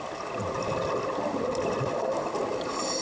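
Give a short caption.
Underwater scuba breathing through a regulator.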